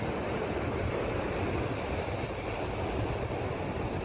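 Steady outdoor rush of wind and distant surf, with wind buffeting the microphone in an uneven low rumble.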